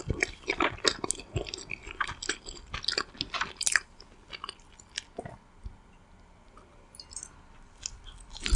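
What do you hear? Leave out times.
Close-miked chewing of a bite of soft chocolate-frosted doughnut.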